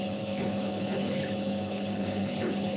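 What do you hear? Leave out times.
Światowit M4 impeller washing machine running a wash: its EDA SED-110-4 capacitor-run motor hums steadily while the impeller churns the water and laundry. A few short clicks.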